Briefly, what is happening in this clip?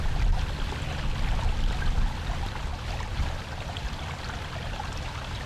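Water running over rocks in a stream, a steady rushing hiss.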